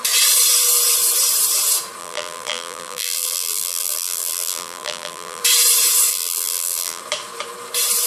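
Gemstone being ground against the spinning lap of a faceting machine in four strokes of about two seconds each, a hissing grind over the steady hum of the lap's motor, with a few light clicks between strokes. These are the facets being cut along the stone's short edges.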